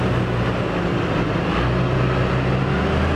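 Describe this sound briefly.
Heavy diesel tractor engines working hard on a silage clamp, the engine note rising and falling as the load changes.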